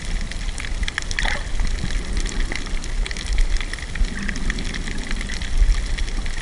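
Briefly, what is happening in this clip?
Underwater ambience: muffled sloshing and rumbling of water moving around a submerged camera, swelling unevenly, with faint scattered clicks.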